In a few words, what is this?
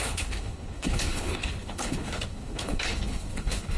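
knocks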